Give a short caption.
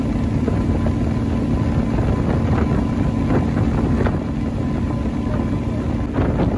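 Speedboat engine running steadily at speed, a constant low drone, with wind buffeting the microphone.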